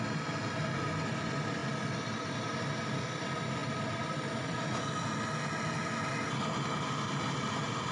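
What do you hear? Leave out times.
Small gas brazing torch burning with a steady hiss while its flame heats a copper refrigerant line at a refrigerator compressor joint.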